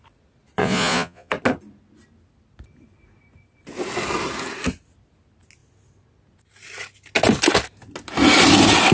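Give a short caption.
Plastic bottles and craft packaging handled right at the phone's microphone: short bursts of rubbing and scraping with a few sharp knocks, with pauses between them.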